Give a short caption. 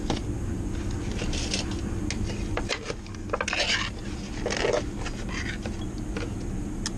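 A utensil clinking and scraping against a small metal can of pâté cat food and a paper plate as the food is dished out.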